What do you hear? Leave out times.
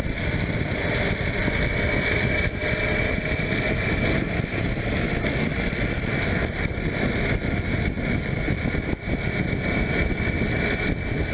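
Suzuki GSF600 Bandit's inline-four engine running under way, its pitch drifting gently up and down with the throttle, under steady wind noise on the microphone.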